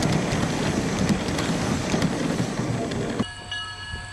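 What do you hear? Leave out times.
A small steam locomotive working past with heavy low exhaust puffs.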